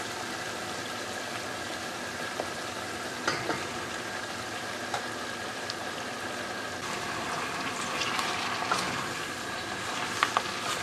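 Oyster mushrooms, onion and garlic sizzling steadily in hot olive oil in a stainless steel pot, with a few light clicks of a wooden spoon. The sizzle grows a little louder in the last few seconds as the mushrooms are stirred.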